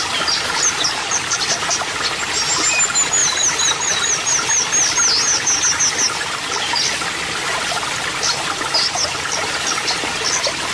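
Running water trickling steadily, with small songbirds calling over it: a fast run of high down-slurred notes from about two and a half seconds in, then scattered high chirps and a quick burst of chirps near the end.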